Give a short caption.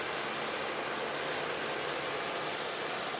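Claas Lexion combine harvester working under load at close range: a loud, steady mechanical drone of its engine, threshing and cutting gear.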